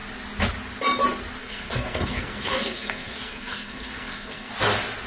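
Kitchen tap water running into the sink in short spells, with a sharp clank of a stainless steel bowl about half a second in.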